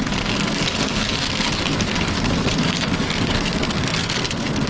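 Heavy rain pelting a moving car's windshield and body, a dense steady crackling hiss, with low road and engine noise under it.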